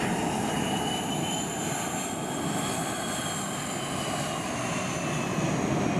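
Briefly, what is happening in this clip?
A McDonnell Douglas F/A-18 Hornet's twin General Electric F404 turbofan engines running at taxi power, a steady whine over a rushing rumble.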